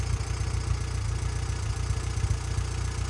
Sound effects > Vehicles
Fiat 600 MOTOR BACK
Back POV of a engine from a Fiat 600 Recorded with: Sound Devices Mix-Pre 6-II, Sennheiser MKH 416.
automobile, car, engine, motor, vehicle